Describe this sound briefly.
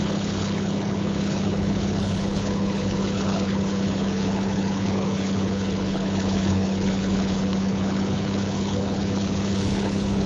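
Jeep Wrangler YJ engine droning steadily, heard from inside the cabin while it drives through floodwater, over a constant rushing noise of water and road.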